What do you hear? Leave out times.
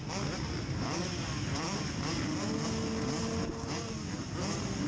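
Motocross bike engine running at low revs, picked up by the rider's helmet camera while it rolls slowly along, with people talking close by.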